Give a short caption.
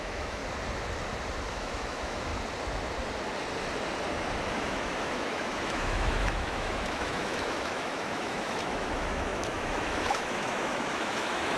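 Ocean surf on a beach.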